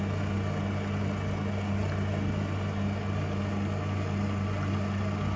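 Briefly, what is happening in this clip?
A steady low machine hum.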